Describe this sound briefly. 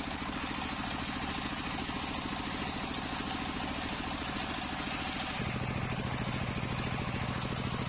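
Stationary engine running steadily, belt-driving a large homemade circular saw that is ripping lengthwise through a teak log.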